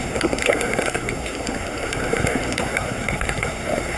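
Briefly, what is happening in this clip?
Underwater reef ambience heard through a waterproof camera housing.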